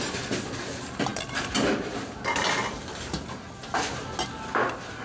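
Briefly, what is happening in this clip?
Stainless steel bowls and a wire mesh noodle strainer clanking against the rim of a large pot of boiling water as noodles are scooped out and tipped into a bowl.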